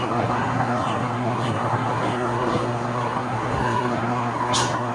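A small bird chirping about twice a second over a steady low hum and background hiss, with one sharp high click about four and a half seconds in.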